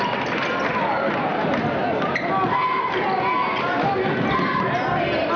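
Basketball dribbled on a hardwood gym floor amid the steady chatter of a gym crowd.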